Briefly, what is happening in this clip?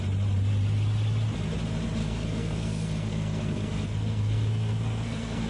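Vehicle engine and road noise heard from inside the cabin while driving: a steady low hum that swells louder briefly a few times.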